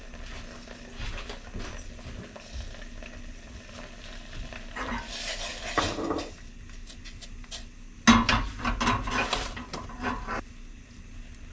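Glass saucepan of simmering oyster liquor being handled on a gas stove's iron grate: clinks, scrapes and stirring, with a few louder clatters about five seconds in and again from about eight seconds in.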